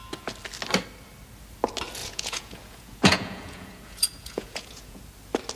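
Electric buzz of a door-opening mechanism for under a second as the button is pressed. Then scattered clicks and knocks, with one loud thump about three seconds in.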